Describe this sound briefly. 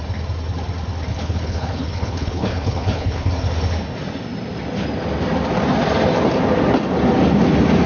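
Class 205 'Thumper' diesel-electric multiple unit, powered by an English Electric four-cylinder diesel engine.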